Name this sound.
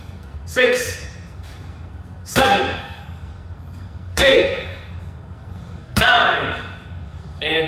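voice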